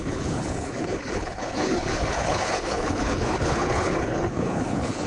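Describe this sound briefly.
Snowboard sliding and scraping over firm, icy snow.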